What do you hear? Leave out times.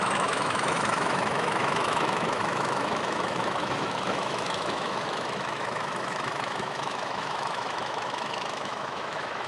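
A pair of Class 20 diesel locomotives working hard as they pull a passenger train away, their English Electric engines running under load.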